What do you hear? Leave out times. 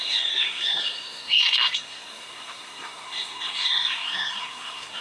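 Several wild birds singing at once, among them the white-shouldered fire-eye and the highland elaenia.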